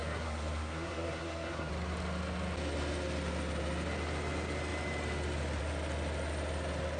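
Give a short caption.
Diesel engines of a Daewoo wheeled excavator and a Massey Ferguson 260 tractor running steadily while soil is loaded into the tractor's trolley.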